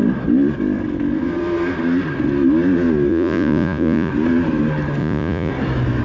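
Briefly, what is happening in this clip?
KTM dirt bike's engine heard close up from the bike, revving up and down over and over as the rider works the throttle through the turns.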